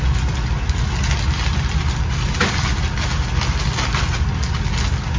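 A steady low hum runs throughout, with light rustling and handling noises as packaged items are put away and picked up.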